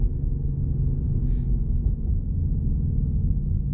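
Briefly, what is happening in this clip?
2018 Ford Mustang GT's 5.0-litre V8 running under way, its note rising and falling as it is driven through the gears of the manual gearbox.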